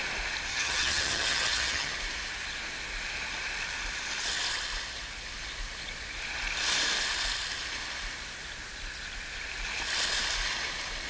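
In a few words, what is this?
waves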